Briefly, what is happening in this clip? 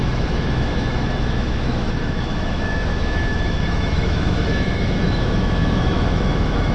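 Helicopter in flight heard from inside the cabin: a steady low drone from engine and rotor with a thin, constant high whine on top.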